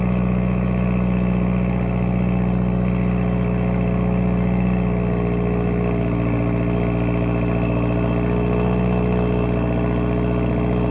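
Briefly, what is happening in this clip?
2017 Subaru WRX's turbocharged flat-four, fitted with a Grimmspeed catted J-pipe and Carven cat-back exhaust, cold-started.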